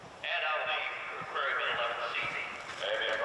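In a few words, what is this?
horse hooves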